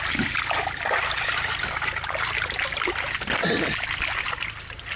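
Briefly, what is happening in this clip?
Hands splashing and squelching in shallow muddy water as people grope through the mud for lokan mud clams, with water sloshing and trickling in irregular bursts.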